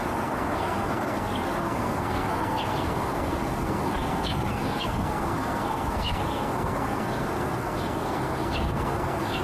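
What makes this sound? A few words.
bird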